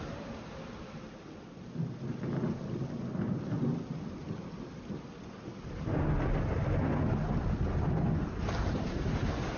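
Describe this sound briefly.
Thunderstorm.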